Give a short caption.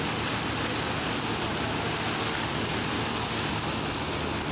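Steady low drone of a motorboat engine under way, with rushing water and wind noise over it.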